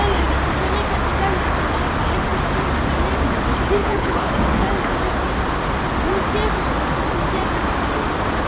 1, place des rencontres 26500 bourg-les-valence
theo new york at bourg les valence
Bourg-lès-Valence, France, March 2011